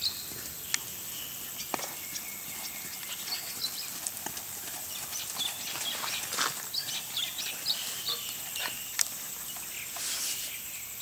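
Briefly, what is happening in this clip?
A horse working on a sand arena, its hoofbeats faint soft thuds, over a quiet background of birds chirping.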